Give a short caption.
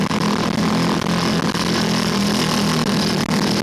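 Small off-road vehicle engine running loud and steady while driving over rough trail, close to the microphone with noise from the ride.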